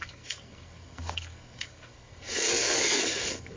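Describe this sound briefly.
Cold buckwheat soba noodles being slurped from a bowl of dipping broth: several slurps.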